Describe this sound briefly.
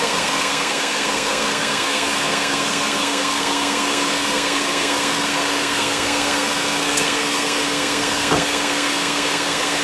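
A loud, steady electric appliance motor running with a constant low hum.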